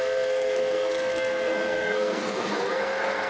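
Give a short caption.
O-gauge model steam locomotive's onboard sound system blowing its steam whistle, two long chime blasts.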